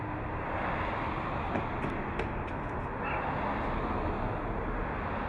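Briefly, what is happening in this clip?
Steady outdoor street ambience: an even rush of noise.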